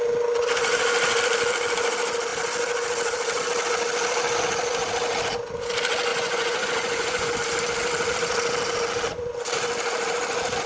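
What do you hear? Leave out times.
Wood lathe running with a steady hum while a hand-held turning tool cuts into the spinning wood, scraping off shavings.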